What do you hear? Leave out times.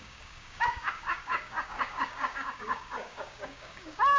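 A woman laughing.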